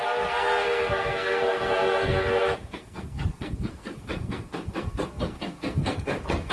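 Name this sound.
train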